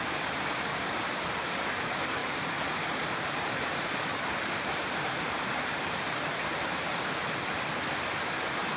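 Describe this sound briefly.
Waterfall and stepped stone cascade, water pouring and splashing in a steady rush.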